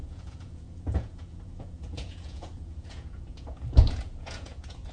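Kitchen cupboard or door being handled: a few light knocks and clicks, then one sharp thump about four seconds in as it is shut.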